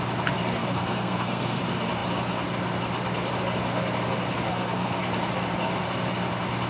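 Reef aquarium pumps running: a steady low hum under an even hiss.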